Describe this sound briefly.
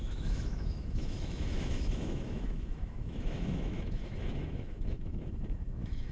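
Wind rushing over the microphone of a camera carried in flight on a tandem paraglider: a loud, low rumble of buffeting that swells and eases in gusts.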